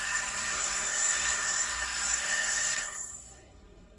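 Small battery motor of an electric multi-barrel bubble gun running: it whirs up to a steady whine over the first moment, then a click about three seconds in and the motor winds down and stops.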